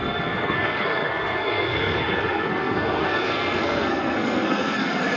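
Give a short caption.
Aer Lingus Airbus A320-family twin-engine jet airliner on final approach, passing low overhead with its engines running at approach power.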